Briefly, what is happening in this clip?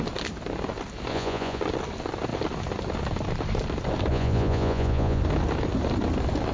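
Heavy rain falling steadily, a dense hiss with many small drop ticks.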